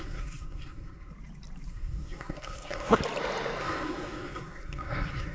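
Water lapping and trickling against a small fishing boat, with light ticks and one sharp knock about two and a half seconds in.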